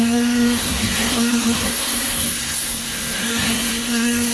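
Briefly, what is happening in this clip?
Internal needle (poker) concrete vibrator running, its needle held down in freshly placed concrete. A steady hum whose pitch dips slightly now and then. It is compacting the concrete, driving out entrapped air.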